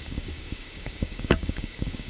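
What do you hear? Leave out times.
Muffled underwater sound picked up through a submerged camera's waterproof housing: irregular low rumbling and soft knocks.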